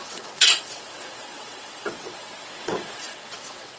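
A sharp metal click about half a second in, then a few faint ticks, from the air gun barrel and drill press chuck being shifted and evened up by hand.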